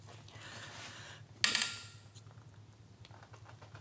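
A single sharp metallic clink with a brief high ringing about one and a half seconds in, the steel wrench and socket coming off a cylinder-head bolt, followed by a few light ticks, over a faint steady hum.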